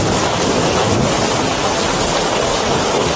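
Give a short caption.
Steady rain with rolling thunder.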